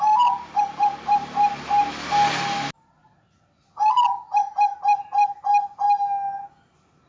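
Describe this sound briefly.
Bangkok-type zebra dove (perkutut) cooing: two bouts of rapid staccato coos, each a quick string of about eight short notes at one steady pitch, opening on a slightly higher note. The first bout breaks off suddenly.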